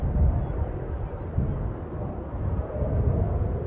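Steady low rumble on a distant outdoor recording at the Starship SN4 test stand, with no sharp bang.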